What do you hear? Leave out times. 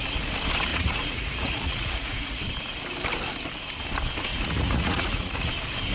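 Mountain bike riding fast over rocky singletrack, heard from an action camera on the rider: steady wind rumble on the microphone, with scattered knocks and rattles from the bike as it rolls over rock and dirt.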